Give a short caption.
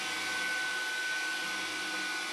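Power pipe threading machine running, spinning a 20A (3/4-inch) pipe in its chuck while the machine's pipe-cutter wheel cuts through it. A steady motor and cutting noise.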